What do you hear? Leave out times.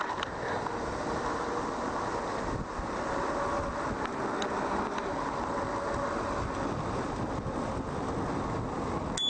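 Wind buffeting an action camera's microphone and mountain-bike tyres rolling on asphalt: a loud, steady rush with heavy rumble and a faint tone that drifts up and down in pitch.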